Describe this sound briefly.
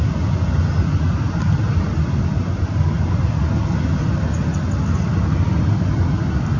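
Steady low rumble of a Boeing 737-800's CFM56 jet engines running as the airliner is pushed back, heard from across the airfield.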